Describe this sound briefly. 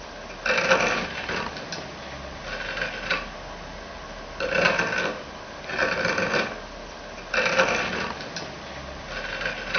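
A hand rasp or file working wood.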